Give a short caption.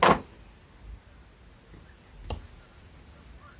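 Small rotary coax stripper being twisted around thin RG-174 coax to cut its outer jacket: a few faint clicks.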